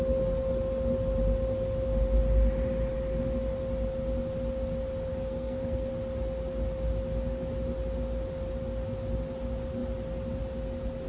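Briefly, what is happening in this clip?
Sound-healing tuning fork ringing after a strike: one steady mid-pitched tone that fades slowly.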